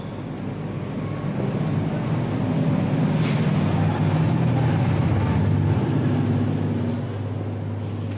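Low rumble of a passing motor vehicle that swells to its loudest about five to six seconds in and then eases off.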